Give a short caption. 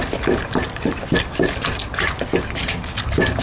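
Wooden spatula stirring and breaking up chunks of meat and vegetables in an enamelled pot.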